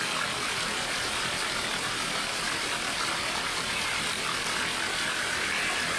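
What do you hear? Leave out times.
Water of a small stream flowing and rushing, a steady even noise throughout.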